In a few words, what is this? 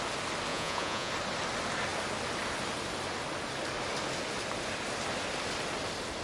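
freight train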